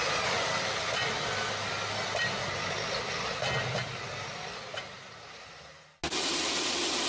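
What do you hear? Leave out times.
Engines of street-sweeping machines running, with the steady hiss of rotating sweeper brushes, changing abruptly several times.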